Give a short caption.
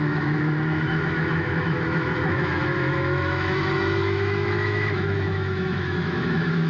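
Race car engine heard from inside the cockpit, running hard under racing load.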